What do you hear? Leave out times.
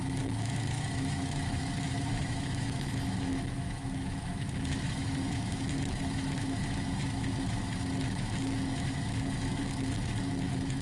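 Chevrolet ZZ4 small-block V8 of an aluminum-hulled race boat running steadily at speed, heard on board. Its 180-degree headers give it an even, un-V8-like exhaust note. The engine eases slightly a couple of times.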